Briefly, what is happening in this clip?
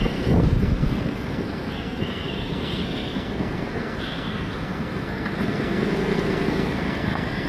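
Busy city road traffic.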